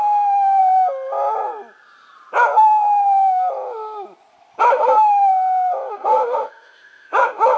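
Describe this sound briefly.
Keeshond howling at a passing emergency-vehicle siren.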